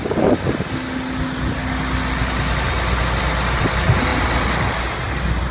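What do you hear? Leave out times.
Heavy truck's diesel engine idling steadily, a constant low hum under traffic hiss.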